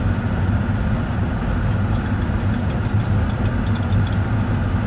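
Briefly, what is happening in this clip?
Butter sizzling as it melts and foams in a nonstick frying pan, over a steady low hum.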